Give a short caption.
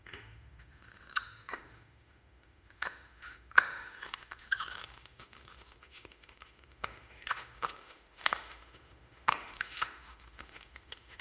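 Sticky clear slime being tipped out of a small can-style container and squeezed and pulled by hand.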